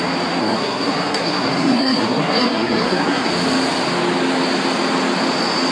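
São Paulo Metro subway train running along the station platform: steady rumble of the cars, with a constant high whine and lower humming tones from the train that come and go.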